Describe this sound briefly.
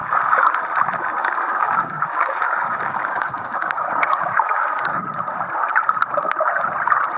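Underwater reef sound picked up by a submerged camera: a muffled, steady water rush with gurgling, scattered sharp crackling clicks, and irregular low thumps.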